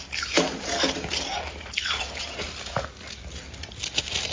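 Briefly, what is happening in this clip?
Thick freezer frost being scraped and broken loose with a plastic ice scraper: a dense, continuous run of short crunching scrapes and crackles.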